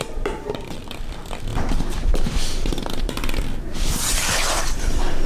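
Light hollow plastic balls tapping and knocking on a hardwood floor as a cat bats and paws at them, in scattered irregular clicks. A brief hiss about three and a half seconds in.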